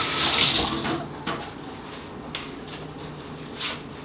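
Kitchen faucet running as hands are rinsed under it, shut off about a second in, followed by a few faint rustles and clicks as the hands are dried with a towel.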